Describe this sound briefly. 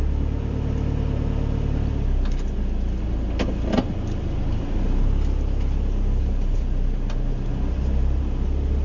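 Van engine and tyres heard from inside the cab while rolling slowly over a dirt lot: a steady low rumble.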